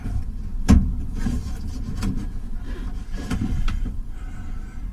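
Hands working at a built-in microwave and the plywood panel above it: scattered knocks, scrapes and rattles, with a sharp knock about half a second in and another near the end, over a steady low hum.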